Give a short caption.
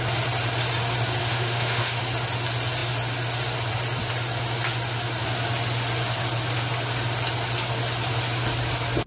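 Pork frying in a pan, sizzling steadily over a constant low hum.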